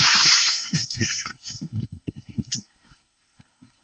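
Rustling and a run of irregular soft knocks as the pilot shifts about in the microlight trike's seat, with the engine not running. Quiet for the last second.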